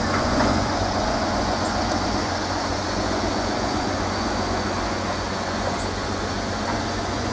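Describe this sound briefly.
Steady low engine rumble.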